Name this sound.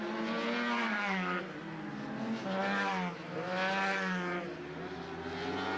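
motorcycle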